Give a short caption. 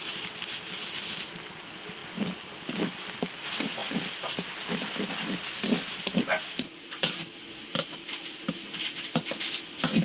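Instant noodles and sweetcorn sizzling in a hot wok, with a utensil clicking, knocking and scraping against the pan many times as they are stirred.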